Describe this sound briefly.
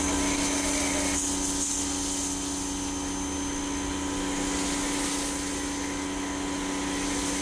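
Ryobi 1900 PSI electric pressure washer running with a steady motor whine and the hiss of a foam cannon spraying soap.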